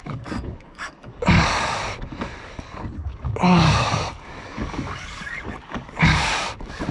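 A man's heavy, strained breaths and grunts: three loud exhalations about two seconds apart, from the effort of fighting a big fish on a rod and reel.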